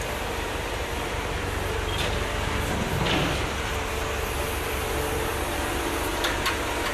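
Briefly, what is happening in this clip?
Street traffic with heavy vehicle engines running: a steady low engine rumble and hum.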